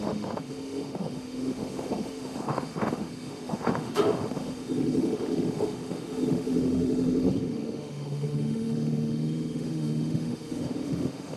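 Heavy diesel engine running steadily under a mobile crane lifting a large steel pipe off a trailer, its note dropping lower about seven and a half seconds in. A sharp clank sounds about four seconds in.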